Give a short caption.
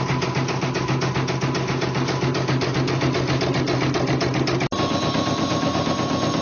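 CNY portable embroidery machine stitching a design on a test run: a steady, very fast clatter of needle strokes over the hum of its motor.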